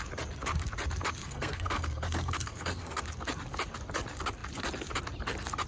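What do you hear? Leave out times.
Footsteps on asphalt: a Cavalier King Charles Spaniel in rubber booties walking on a leash, its feet making quick, light taps, along with the walker's steps. A low rumble sits under the taps.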